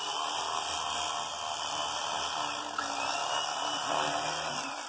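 Electric carving knife running with a steady motor buzz while it saws through slices of a roasted rolled pork belly.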